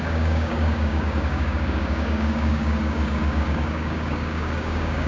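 Diesel tractor engines running at low revs: a steady, low, pulsing rumble with no revving.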